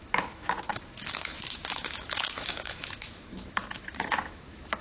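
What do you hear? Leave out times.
Crinkly plastic biscuit wrappers being handled and torn open by hand.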